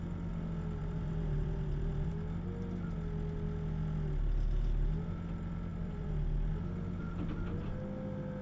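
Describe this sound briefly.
Backhoe's diesel engine working under digging load, its pitch sagging and recovering again and again.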